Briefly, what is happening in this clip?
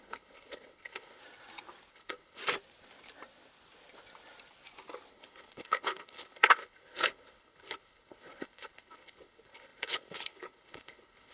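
Irregular dry clicks and crackles from a long-handled manual soil-working tool whose tines are drawn through loosened soil and a crust of dead dry grass.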